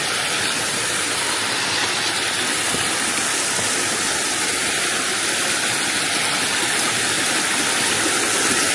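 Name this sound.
river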